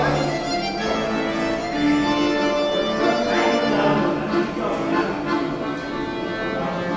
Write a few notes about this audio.
Im Tunnel zwischen den U-Bahnen mit Akkordeon-Spieler, Zwischen der U6 und der U2 gibt es einen langen niedrigen Tunnel: eine Gruppe von Jugendlichen, die sich lautstark unterhält. Am Ende des Tunnels ein Akkordeon Spieler - er beginnt mit Schostakowitschs Walzer Nr. 2 - Ich bleibe in seiner Nähe, befinde mich eine halbe Treppe über ihm. Menschen gehen die Treppen rauf und runter. Eine U-Bahn fährt ein und wieder ab. Ich entferne mich langsam vom Spieler und komme nochmal an der Gruppe der Jugendlichen vorbei. Between the U6 and U2 there is a long, low tunnel: a group of young people who talks loudly. At the end of the tunnel an accordion player - he begins with Shostakovich's Waltz No. 2. I stay close to him, half-staircase above him. People walk the stairs up and down. The subway arrives and departs. I leave slowly the player. pass again by the group of young people.